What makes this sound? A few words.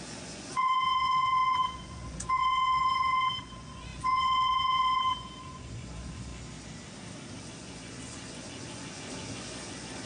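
signal horn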